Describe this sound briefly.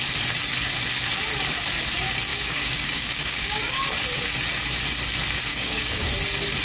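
Whole squirrel frying in hot olive oil in a cast iron skillet, a steady sizzle. The spatula works the meat.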